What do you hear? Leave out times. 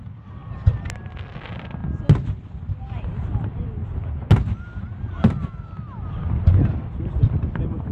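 Aerial fireworks shells bursting overhead: about ten sharp booms at uneven intervals, with stretches of crackling and hissing between them.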